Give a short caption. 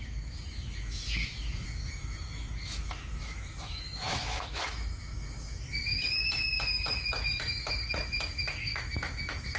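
Kitchen knife cutting young jackfruit on a wooden chopping board, with a few sharp knocks of the blade against the board.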